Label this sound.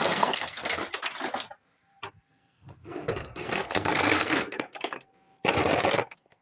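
plastic toys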